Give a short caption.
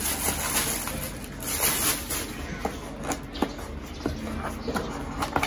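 Plastic packaging rustling and crinkling as a small cardboard box is pulled out of it and handled, with irregular taps and knocks of the box against a hard surface.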